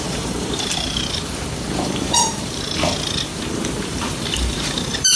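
Domestic cats purring faintly, a low steady rumble. One brief high-pitched squeak stands out about four and a half seconds in.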